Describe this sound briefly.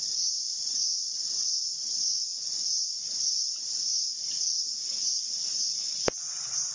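Loud chorus of forest insects.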